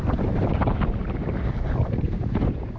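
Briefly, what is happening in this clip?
Wind buffeting an action camera's microphone: a loud, gusty rumble that rises and falls throughout.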